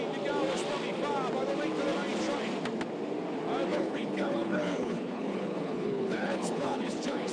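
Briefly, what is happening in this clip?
A pack of winged sprint cars racing on a dirt oval, several V8 engines at full throttle at once, their overlapping pitches rising and falling as cars pass.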